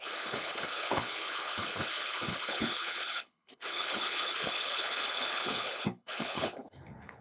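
Electric hand mixer running, its beaters whipping cream in a stainless steel bowl, with low knocks in the steady whir. It cuts out briefly three times and stops near the end.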